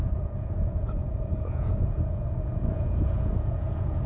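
Large container ship's engines passing close by: a steady low rumble with a constant droning hum.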